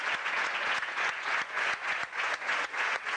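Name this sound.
applause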